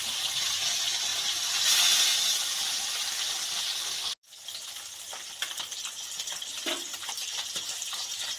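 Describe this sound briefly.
Bata fish frying in hot mustard oil in a wok.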